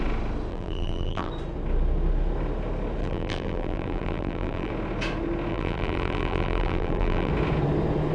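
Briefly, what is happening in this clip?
Mercedes-Benz OM 407 h naturally aspirated inline six-cylinder diesel engine of a bus running, heard from inside the rear of the cabin, its pitch and loudness rising and falling. Sharp clicks and rattles from the cabin come through now and then.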